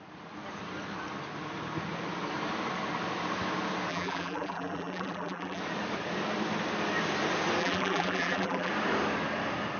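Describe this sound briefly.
Heavy machinery working: a large diesel excavator's engine and hydraulics running hard as it slews and digs, together with a loaded 40-tonne Caterpillar 740B articulated dump truck driving off.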